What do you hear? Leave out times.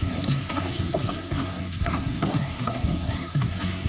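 Diced sweet potato sizzling in hot vegetable oil in a frying pan, stirred with a wooden spatula that clicks and scrapes against the pan.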